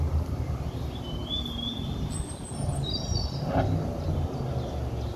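Outdoor riverside ambience: a continuous low rumble with a few short, high bird chirps in the middle and a single soft knock about three and a half seconds in.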